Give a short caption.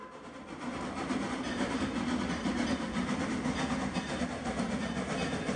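Steam train rolling past, with the steady rumble and clatter of the locomotive and cars on the rails.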